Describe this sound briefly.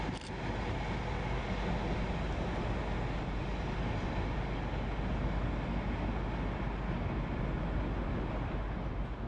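Pair of Class 331 electric multiple units running along the platform.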